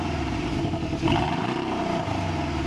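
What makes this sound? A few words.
car engine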